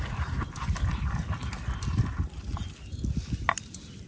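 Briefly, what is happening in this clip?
Stone pestle pounding chilies and garlic in a stone mortar.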